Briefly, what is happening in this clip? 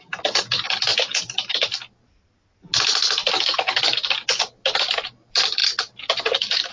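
Typing on a computer keyboard.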